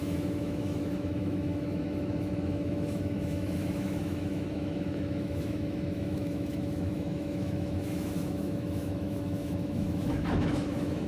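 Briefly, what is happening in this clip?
Steady machine hum.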